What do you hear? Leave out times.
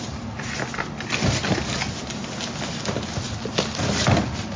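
Kittens scampering and pouncing at play: an irregular run of soft thumps and rustles.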